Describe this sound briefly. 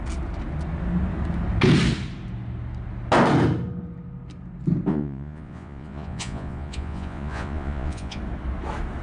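Five gunshots echoing in an indoor range.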